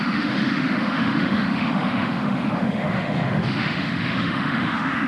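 Small jet trainer's jet engine running as the aircraft rolls along the runway, a steady rushing noise. It turns brighter and hissier from about three and a half seconds in.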